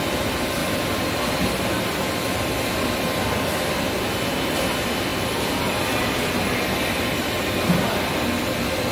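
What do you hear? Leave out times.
Hydraulic pump unit of a homemade one-tonne cargo lift running steadily while the platform rises: a continuous even hum with hiss.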